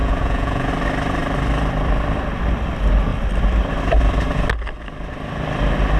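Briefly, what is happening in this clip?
Off-road motorcycle engine running on a dirt trail, with wind rumbling on the microphone. The loudness dips briefly a few times, and about half a dozen sharp knocks cut through.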